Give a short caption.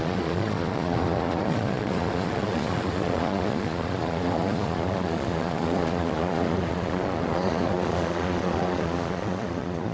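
Red Funnel car ferry Red Falcon's engines running with a steady low rumble and its propeller wash churning the water as it passes, with wind buffeting the microphone.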